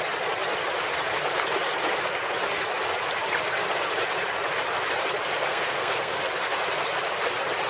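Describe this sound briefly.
Steady rushing of river rapids: fast water running over rocks in an even, unbroken hiss.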